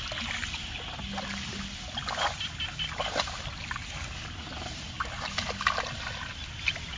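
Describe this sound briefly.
Footsteps wading and splashing through a flooded rice paddy, with rice plants brushing and rustling against legs and clothing in an irregular run of swishes and splashes.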